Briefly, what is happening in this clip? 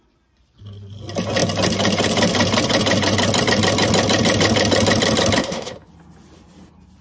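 Vintage Gamages electric sewing machine stitching fabric in three runs of fast, even stitching.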